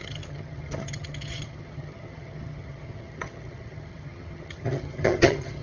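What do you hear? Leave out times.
Ratchet wrench clicking in a few short runs as it turns a gear-puller bolt on a transmission shaft.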